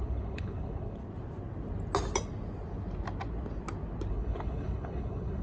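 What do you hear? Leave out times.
Typing on a computer keyboard.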